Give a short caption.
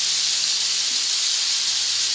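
Food sizzling on a SEAAN 2-in-1 electric grill plate: a steady, even hiss with no break.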